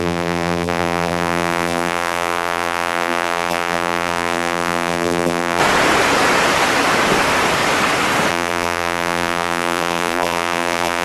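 Sea surf washing onto a shore: a steady rushing hiss of waves that swells about one and a half seconds in. A brief tap sounds near the end.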